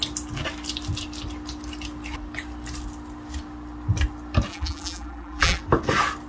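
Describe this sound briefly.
Chef's knife cutting raw chicken breast on a wooden cutting board: irregular taps and knocks of the blade against the board.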